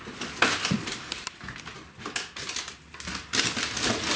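Footsteps scuffing and crunching across a floor littered with paper, cardboard and debris, in irregular clicks and rustles that get busier near the end.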